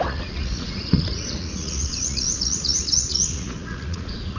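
A songbird singing a quick run of about eight high, repeated notes, climbing slightly in pitch, over a faint steady low background noise.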